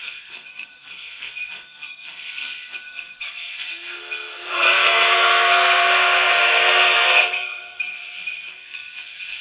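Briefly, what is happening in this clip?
Narrow-gauge steam locomotive pulling out.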